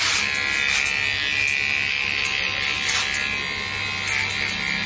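Electric hair clipper buzzing steadily as its blades cut hair at the side of the head.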